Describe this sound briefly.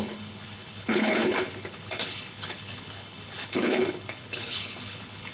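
Metal slotted spoon scraping and clinking against a kadhai and plate as fried moong-dal pakodis are lifted out of hot oil, with the oil sizzling underneath.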